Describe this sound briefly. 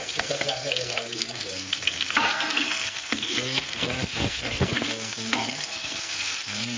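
Sliced shallots and garlic sizzling in hot oil in an aluminium wok, stirred with a metal spatula. The frying hiss is loud and steady throughout.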